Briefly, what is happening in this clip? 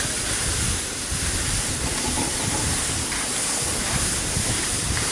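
Skis sliding over packed snow with a steady hiss while being towed uphill on a T-bar lift, with uneven wind rumble on the microphone.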